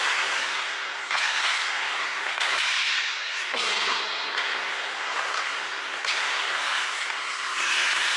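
Hockey skate blades scraping the ice in long hissing strokes that start sharply and fade, about every two to three seconds, with one sharp click about two and a half seconds in.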